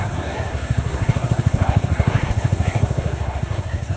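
A small engine running close by with a rapid low throb that grows louder toward the middle and then eases off, with people's voices chattering over it.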